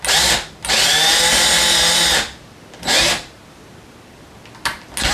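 Cordless drill boring pilot holes through a fabric-wrapped wooden 1x2 board, the trigger pulled in pulses: a short blip, a whine of about a second and a half, another short blip, then near the end the motor spins up again, rising in pitch.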